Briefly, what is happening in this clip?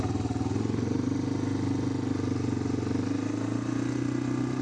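ATV engine running under way at low speed.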